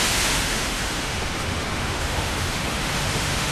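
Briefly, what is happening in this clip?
Steady hiss of rain on a wet city street.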